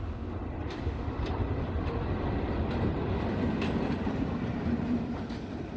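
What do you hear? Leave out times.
WDS6R diesel shunting locomotive running light past at speed, its engine rumbling steadily.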